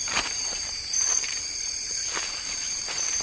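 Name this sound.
footsteps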